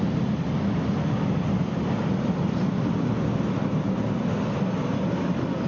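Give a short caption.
A freight train of loaded double-deck car-carrier wagons rolling past on the rails: a steady, loud rumble of wheels on track.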